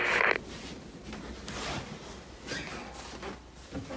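A voice cuts off about half a second in. After it come faint rustling and soft footfalls from someone moving carefully through a quiet room.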